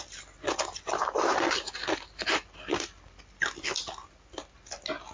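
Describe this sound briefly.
Shaved ice with passion fruit pulp being chewed and crunched in the mouth, close to a clip-on microphone.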